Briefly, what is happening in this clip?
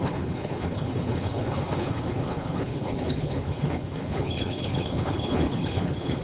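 Manila MRT Line 3 train running along the line, heard from the ride: a steady rumble of wheels on rails.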